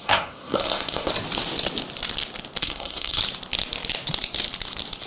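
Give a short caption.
A foil trading-card booster pack being torn open and its wrapper crinkled, a dense crackly rustle.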